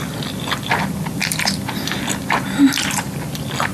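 Mouth sounds of eating spaghetti: noodles slurped in, then chewing with scattered soft wet clicks. There is one short low hum a little before three seconds in.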